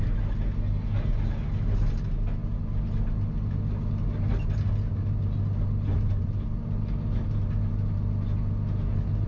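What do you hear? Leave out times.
Diesel engine of a Case C-series motor grader running steadily at working speed, with a few faint clicks and knocks over it.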